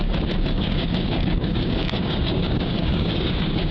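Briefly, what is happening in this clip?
GWR Hall-class 4-6-0 steam locomotive 4936 Kinlet Hall hauling its train, heard from a carriage window behind it. The running noise of the engine and wheels on the rails is loud and steady, without a break.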